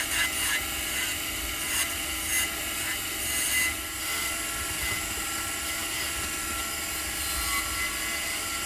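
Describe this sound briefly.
Wood lathe running with a faint steady whine while a tool scrapes and ticks lightly against the spinning cherry spindle of a honey dipper.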